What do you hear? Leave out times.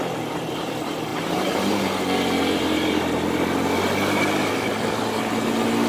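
Motorcycle engine running as the bike rides through traffic, its note climbing under acceleration several times and falling off sharply at gear changes.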